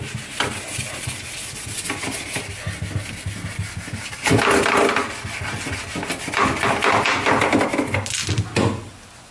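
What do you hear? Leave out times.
A stiff brush scrubbing the plastic inside of a refrigerator with baking soda to lift dried-on food, in bouts of quick back-and-forth strokes with short pauses between.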